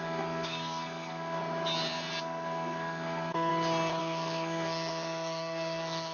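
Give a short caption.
A band saw running with its blade in a weathered round log, a steady noise with an even pulse.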